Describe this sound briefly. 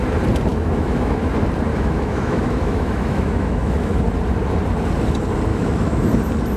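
BMW E36 M3's straight-six engine and road noise inside the cabin while driving.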